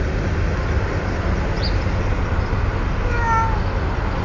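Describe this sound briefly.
Kittens meowing as they beg for food.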